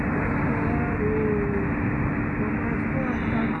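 Steady road and engine noise heard inside a car's cabin while it cruises at highway speed, with a constant low hum under the tyre rumble.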